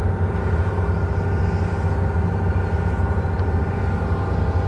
near Allrath, Germany - Windgenerator, sound at the door into the tower
Wind generators are a green face of energy production in this area otherwise dominated by huge opencast brown coal mines and associated power stations. All are owned by the company RWE AG, one of the big five European energy companies. Each wind generator has different sound.